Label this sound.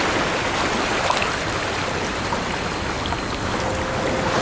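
ocean waves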